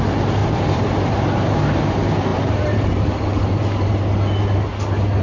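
A steady low machine hum with a rushing noise over it, unchanging throughout.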